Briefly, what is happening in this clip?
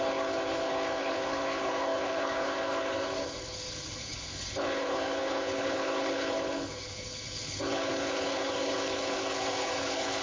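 Nathan K5HL five-chime air horn on a CSX ET44AH locomotive sounding for a grade crossing in three long blasts.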